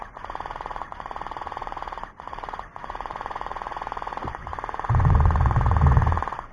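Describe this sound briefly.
Gel blaster fired on full auto.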